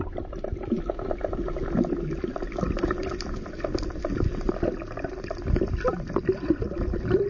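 Sea water churning and gurgling close to the microphone, with a steady low hum beneath it.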